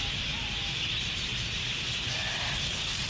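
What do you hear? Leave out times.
A large flock of wild budgerigars chattering: a dense, steady high twittering over a low rumble.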